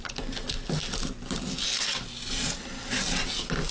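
Blue painter's tape being peeled off clear vinyl transfer tape and handled, a soft ripping and crinkling of tape, with a sharp click near the end.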